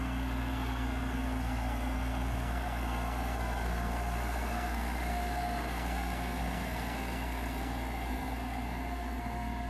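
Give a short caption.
Millat-built Massey Ferguson tractor's diesel engine running steadily while pulling a tillage implement through the field.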